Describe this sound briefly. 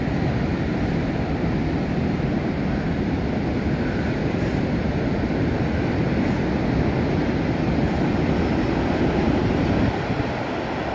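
Heavy ocean surf breaking and washing up the beach: a steady rushing noise of waves, with wind noise on the microphone.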